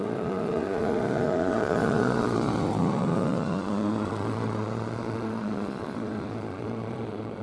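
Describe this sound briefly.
JR West commuter electric train moving slowly along the depot tracks, its traction motors and equipment whining in several steady tones. The sound grows louder as the lead car comes beneath.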